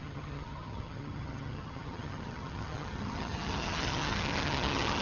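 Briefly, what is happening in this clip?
City street traffic: motor vehicles running past with a low engine rumble and tyre hiss that swell and fade.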